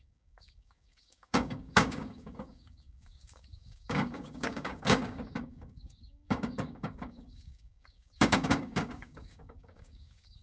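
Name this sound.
trailer hitch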